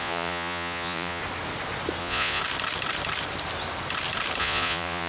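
Camera shutter firing in continuous burst mode: two rapid strings of clicks, each about a second long, the second starting about a second after the first ends.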